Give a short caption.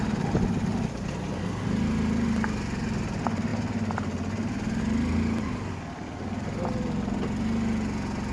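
Small motor scooter engine running along a rough dirt track, its note wavering up and down with the throttle and jolts.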